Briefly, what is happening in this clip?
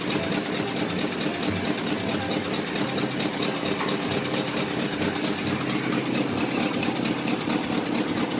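Old Ford 600's engine idling steadily, still cold from a start in about 20-degree weather.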